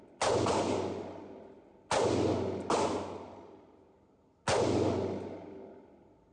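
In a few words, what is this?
rifle gunshot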